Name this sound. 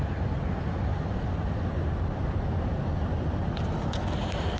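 ambient noise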